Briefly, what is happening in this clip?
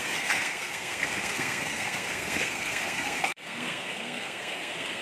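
Rain mixed with small hailstones falling on a corrugated metal sheet roof: a dense, steady patter.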